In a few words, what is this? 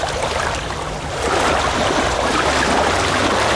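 surf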